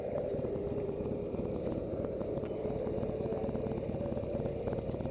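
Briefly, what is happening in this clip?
Harley-Davidson V-twin with a short exhaust idling steadily, a deep, fast-pulsing rumble.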